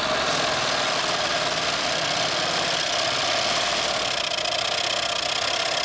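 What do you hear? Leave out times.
Autoguide Mini-Postmaster, a twin-shaft hydraulic vibrating post driver on a mini excavator, running steadily and loudly as it vibrates a steel solar-panel foundation post into the ground, over the excavator's engine working under hydraulic load.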